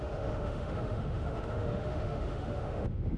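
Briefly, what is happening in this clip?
Suzuki V-Strom 650 adventure motorcycle running along at speed, its steady engine note under heavy wind rumble on the helmet-mounted microphone.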